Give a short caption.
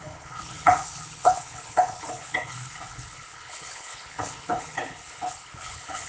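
Chopped onions and ginger-garlic paste sizzling in hot oil in a frying pan, stirred with a slotted wooden spatula that knocks against the pan many times.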